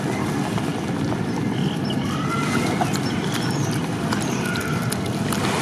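Steady wind rush on the microphone, with scattered faint clicks and a couple of short, faint chirps about two and a half and four and a half seconds in.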